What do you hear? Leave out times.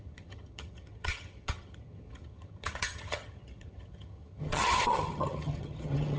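Toy AK-47 rifle.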